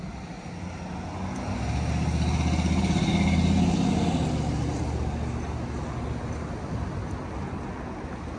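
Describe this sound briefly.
City street traffic.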